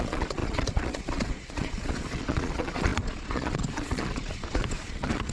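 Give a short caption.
Mountain bike descending a rough, rocky trail: a continuous clatter of tyres striking rocks and roots, with rapid knocks and rattles from the bike over a steady low rumble.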